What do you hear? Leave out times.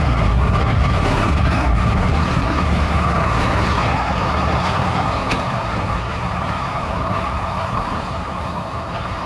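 Engine of a bus converted to run on rails, running as the railbus moves off along the track and slowly fades.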